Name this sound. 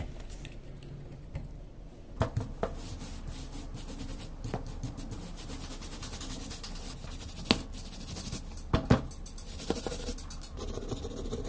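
metal scraper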